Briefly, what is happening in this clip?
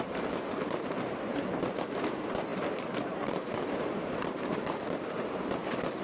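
Aerial firework shells bursting in quick succession.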